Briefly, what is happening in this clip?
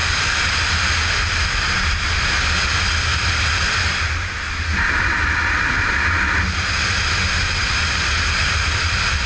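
Wind roaring over the camera's microphone in wingsuit flight.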